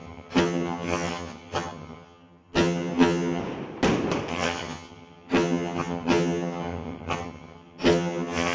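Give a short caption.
A 142-shot, 1.2-inch consumer firework cake firing its aerial shells one after another.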